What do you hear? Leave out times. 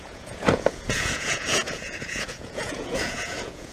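Rummaging through a backpack: fabric rustling and rubbing with a few scattered knocks.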